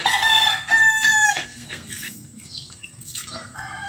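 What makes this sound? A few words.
rooster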